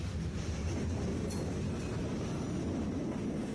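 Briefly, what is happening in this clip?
Norfolk Southern freight train of covered hoppers and tank cars rolling past steadily, steel wheels clattering over the rail joints. High-pitched wheel squeals come and go throughout.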